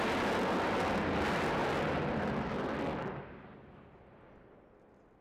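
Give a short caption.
Boeing F-15QA fighter's twin jet engines, General Electric F110s, blasting in afterburner as the jet climbs away, a dense crackling jet noise.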